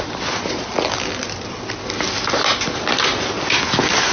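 Protective cover sheet of a diamond-painting canvas being peeled back off the sticky adhesive: faint crinkling with scattered sharp crackles, more of them in the second half.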